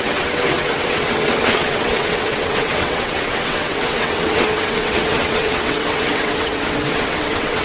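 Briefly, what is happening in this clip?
Steady rain, a constant even hiss of rainfall with water dripping off clay roof tiles, with a few faint sustained tones underneath.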